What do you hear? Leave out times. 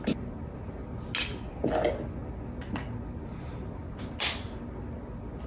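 Thrown straws striking a plastic electric pencil sharpener and the surfaces around it.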